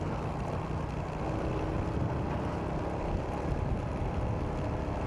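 Motorcycle riding at a steady cruise: the engine drones under a constant rush of wind and road noise.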